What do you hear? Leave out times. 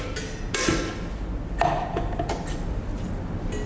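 Electric stand mixer whipping egg whites with a wire whisk.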